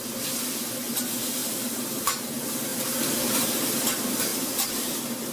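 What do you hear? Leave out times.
Egg-white omelette sizzling on a steel flat-top griddle while metal spatulas scrape and tap the griddle surface.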